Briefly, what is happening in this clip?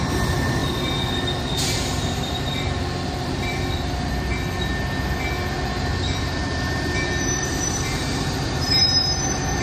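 Train running by on the tracks.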